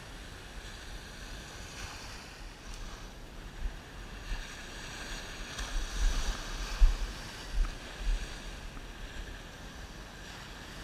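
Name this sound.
surf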